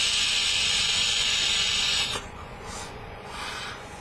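Joyetech Cubis sub-ohm vape tank being drawn on: a steady hiss of air and vapour through the tank that stops a little over two seconds in. A softer breathy exhale of the vapour cloud follows near the end.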